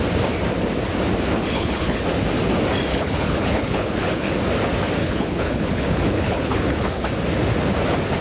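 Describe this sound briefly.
Freight train wagons rolling past close by.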